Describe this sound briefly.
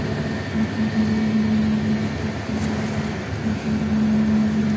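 Bus engine and road noise heard from inside the moving bus, a steady low drone.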